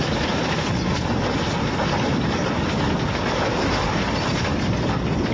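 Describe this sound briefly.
Sherman tank's engine and tracks running as it rolls over a Skoda car and crushes it flat, with wind noise on the microphone.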